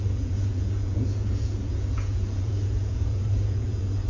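Steady low hum of room tone in a pause between talk, with no speech.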